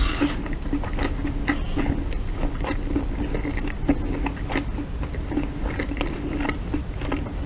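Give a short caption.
Close-up chewing of a salami-and-ham sub sandwich.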